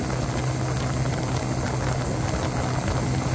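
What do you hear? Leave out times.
Mutt Akita 125's single-cylinder engine running at road speed through a slash-cut exhaust repacked with glass fibre packing, mixed with heavy wind and road noise.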